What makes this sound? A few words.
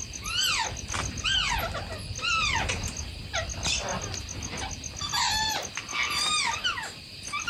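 chick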